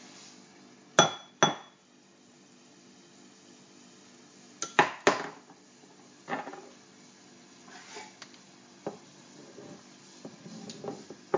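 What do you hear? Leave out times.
Metal tongs clinking against a bowl of liquid nitrogen.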